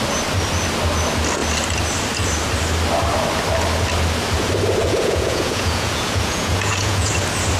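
Forest ambience with an insect's high, evenly repeating chirp, a short buzz a little past halfway, and a few sharp clicks and knocks of wooden poles being handled.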